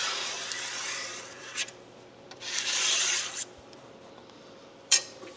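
Squeegee scraping solder paste across a metal PCB stencil in two strokes: a long one, then a shorter one about two and a half seconds in. A sharp click follows about four and a half seconds in.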